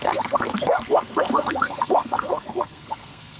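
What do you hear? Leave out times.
A motor vehicle passing on a city street.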